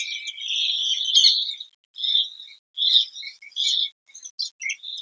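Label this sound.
bird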